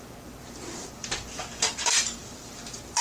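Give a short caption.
Leather-and-metal military field gear being handled.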